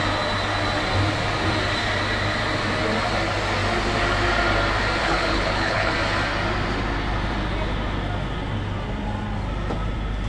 Little Hanoi, Libus
Recording from the Vietnamese Market Halls SAPA in Libuš. The Little Hanoi is hidden in the outskirts, inside the industrial complex of the former nightmarish Prague Meat factory. They call the Market SAPA, inspired paradoxically by a beautiful town somewhere in the Vietnamese mountain range near the Chinese border.